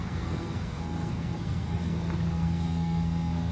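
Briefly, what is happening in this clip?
Steady low mechanical hum, several low tones held constant, with a faint high whine above them.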